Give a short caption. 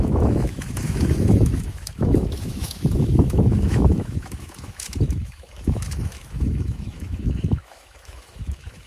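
Wind gusting on the microphone in irregular low rumbles, with rustling of dry reeds and boots sloshing through a shallow, muddy ditch.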